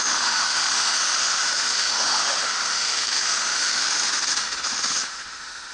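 Dirt bike engine running as the bike rides up a trail, then dropping sharply to a quieter, evenly pulsing idle about five seconds in as the bike comes to a stop.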